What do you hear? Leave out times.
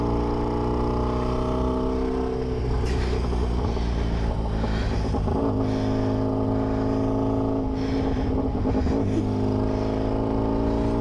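A classic racing sidecar outfit's engine pulling hard on track.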